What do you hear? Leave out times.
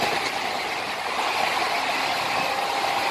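Locomotive horn sounding as a train approaches.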